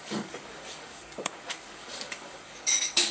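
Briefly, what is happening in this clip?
Light knocks and clinking of glass or metal objects being handled.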